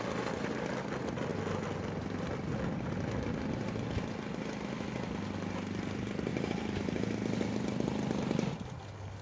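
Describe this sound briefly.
Radio-control model airplane's engine and propeller running as it lands and taxis closer, growing louder.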